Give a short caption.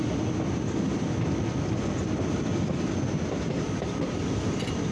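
Passenger train running on the track, heard from on board: a steady rumble of wheels on rails, with occasional clicks.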